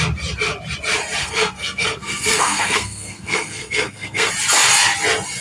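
Long steel sawmill bandsaw blade being pulled hand over hand, rubbing and clinking in a run of short scrapes, with one louder scrape about four and a half seconds in.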